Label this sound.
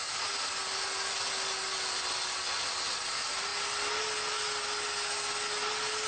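angle grinder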